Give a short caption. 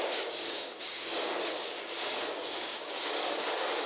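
Airless spray gun fed by a Graco X45 Extreme pump, hissing as it sprays coating in passes, cutting out in many short breaks as the trigger is let go between passes.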